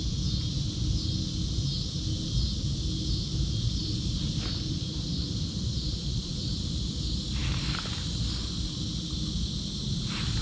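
A steady, high-pitched chorus of insects such as crickets, over a low rumble, with a few faint brief sounds about four and a half and seven and a half seconds in.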